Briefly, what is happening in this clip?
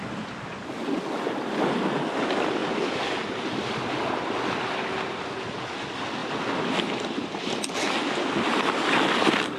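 Wind and waves rushing along a sailboat's hull while under sail, with wind buffeting the microphone; the noise swells and eases with the passing waves.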